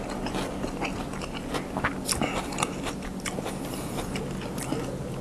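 A man chewing a mouthful of jackfruit dipped in sweet rujak sauce, heard close up: faint, irregular soft mouth clicks and smacks.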